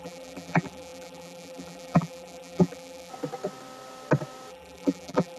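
Computer keyboard typing: about ten separate key clicks at uneven spacing over a faint steady electrical hum.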